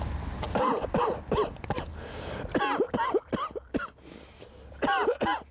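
A man coughing and spluttering in three bouts, choking on a mouthful of rice with a lump of wasabi in it.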